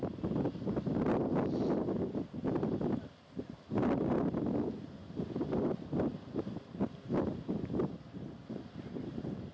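Wind gusting hard across the microphone, a loud irregular rush that swells and eases, dropping briefly about three seconds in.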